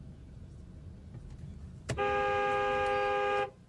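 A car horn sounds one long steady blast of about a second and a half, over the low rumble of the car driving. It is a warning at a car pulling out across the road ahead.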